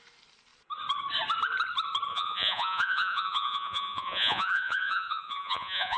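A man's high-pitched, squealing laughter: a run of loud falling shrieks one after another, starting about a second in.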